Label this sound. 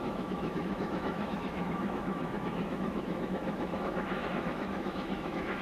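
steam train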